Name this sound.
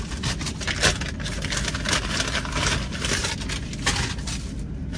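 paper wrapper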